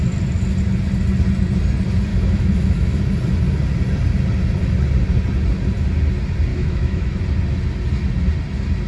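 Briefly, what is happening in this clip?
Union Pacific mixed freight train passing a grade crossing: freight car wheels rolling on the rails, making a steady low rumble.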